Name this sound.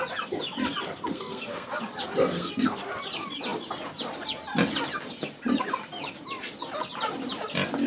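chicken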